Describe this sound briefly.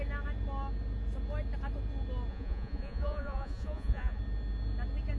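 Helicopter heard from inside the cabin: a loud, steady low drone from the engine and rotor, with a few steady whining tones running through it.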